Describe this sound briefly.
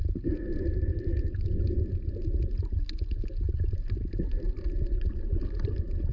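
Sound of water heard through a camera held just below the surface: a steady low rumble of moving water, with scattered clicks and crackles throughout.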